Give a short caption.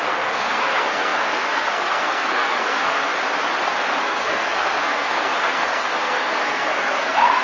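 Shallow stream and small waterfall running over rocks.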